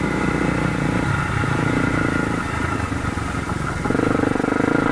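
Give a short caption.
Honda trail motorcycle's engine running under a rider on a dirt trail, with wind noise and rumble underneath.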